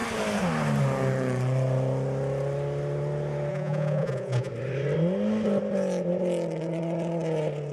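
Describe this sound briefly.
Volvo 240 rally car engine at full throttle, revving up and dropping back at each gear change as it accelerates hard on gravel. The pattern repeats over several runs.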